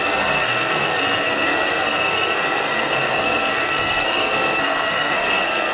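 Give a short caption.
Dassault Mirage III's ATAR 09C turbojet running steadily at ground idle: a constant rushing jet noise with a high whine of several steady tones.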